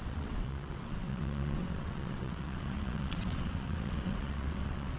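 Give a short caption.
Road traffic passing.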